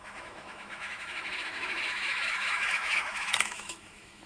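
Spinning reel being cranked to wind the jig up, a rattly whir that builds and stops about three and a half seconds in.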